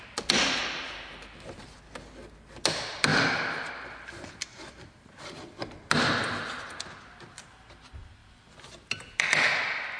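Plastic retaining clips of a BMW X1 E84 rear door's upper trim strip snapping loose one after another as the strip is pried off with a plastic trim tool. There are about five sharp snaps spread through, each fading over a second or so, with small ticks and scrapes of plastic between them.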